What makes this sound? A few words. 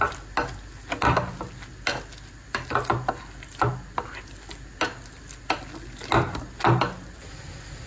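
potato masher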